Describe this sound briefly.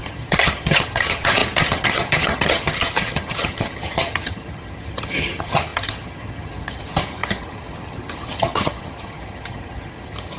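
Tarot cards being handled on a hard tabletop, faint.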